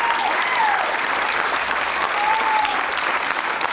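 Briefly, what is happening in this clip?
An audience claps steadily throughout.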